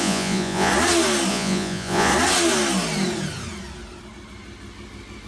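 Carbureted multi-cylinder motorcycle engine blipped three times, about a second and a half apart, each rev rising and falling, then settling back to a quieter idle. With the airbox lid and air filter held in place it revs freely and pulls throttle cleanly, instead of running badly as it does with the lid off.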